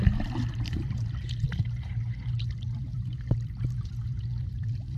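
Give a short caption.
Swimming-pool water heard underwater: a steady low hum.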